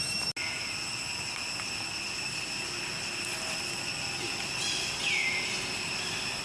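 Steady, high-pitched insect drone, with a short falling call about five seconds in.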